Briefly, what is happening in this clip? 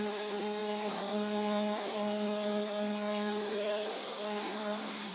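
DeWalt electric hand sander running steadily, sanding the edges of a wooden board with 220-grit sandpaper: a constant motor hum with a sanding hiss.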